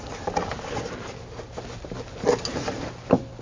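Plastic engine air cleaner housing being tugged and rocked upward out of its rubber grommet mounts: faint rubbing and handling noise, with two light knocks about two and three seconds in.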